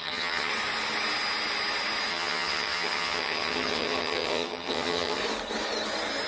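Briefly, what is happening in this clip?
DeWalt cordless drill boring into the steel wall of a smoker's cook chamber.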